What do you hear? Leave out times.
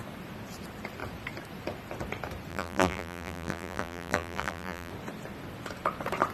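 A small dog gnawing a long dried chew stick: faint, irregular crunches and clicks as her teeth work the chew.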